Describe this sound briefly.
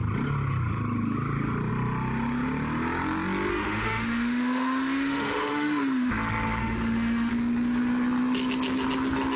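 Motorcycle engine heard from the rider's seat, pulling away and accelerating.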